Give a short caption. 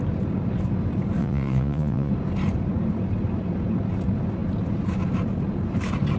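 Chef's knife slicing raw chicken breast into strips on a wooden cutting board: soft scrapes and light taps of the blade on the board.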